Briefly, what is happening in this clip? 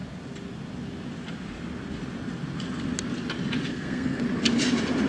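Tram running along its rails.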